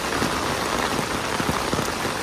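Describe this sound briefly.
Heavy rain falling steadily onto a flooded street, spattering on the standing water.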